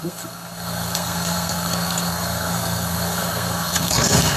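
Flour-coated cauliflower florets sizzling steadily as they deep-fry in hot oil in a frying pan. About four seconds in there is a loud metal clatter as the wire skimmer strikes metal.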